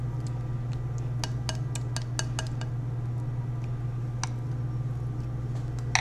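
A spoon spreading thick custard in a cut-glass bowl, giving light clicks against the glass: a quick run of them about one and a half to two and a half seconds in, and one louder clink near the end. A steady low hum sits underneath.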